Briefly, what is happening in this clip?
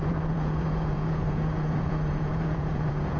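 Yamaha XJ900S air-cooled inline-four engine running at steady cruising speed under heavy wind and road noise.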